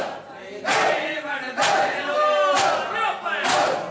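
A crowd of men doing matam, striking their chests in unison about once a second, with chanting men's voices between the beats.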